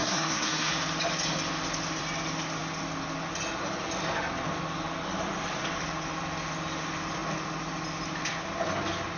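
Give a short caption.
High-reach demolition excavators' diesel engines running steadily, with the clatter and crack of concrete breaking and falling from the building being pulled down.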